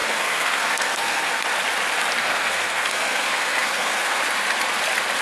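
Purgatoire River water flowing, a steady even rush, with a few faint clicks a second or so in.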